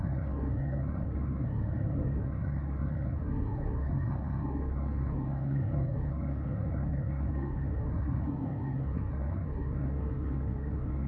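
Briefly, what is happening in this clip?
ATV engine running steadily.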